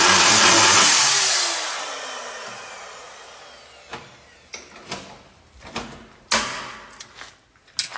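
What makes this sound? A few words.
power tool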